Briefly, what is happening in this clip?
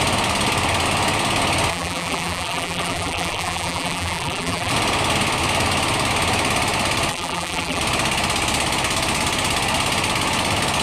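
Portable engine-driven rice thresher running steadily under load as rice stalks are fed into it, a loud, unbroken machine sound.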